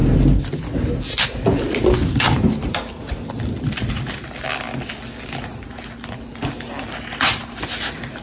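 Crinkling and tearing of a Pokémon card booster pack's wrapper as it is picked at and pulled by hand, in irregular sharp rustles with quieter handling between. A low thump right at the start.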